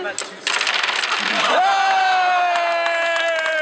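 A homemade Rube Goldberg contraption of wood, cardboard and plastic pipe set running: about a second of rattling and clattering, then a long, loud tone that slowly falls in pitch.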